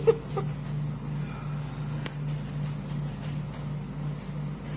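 Steady low machine hum with a slow pulsing beat, like a computer or fan running in the room. Two short loud sounds come right at the start, and a few faint clicks follow.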